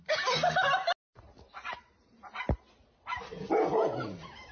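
A German Shepherd gives a drawn-out, pitched "mhmm" moan while its head is rubbed with a wire scalp massager. After a sharp click a little past halfway, a dog barks and vocalizes again, its pitch falling.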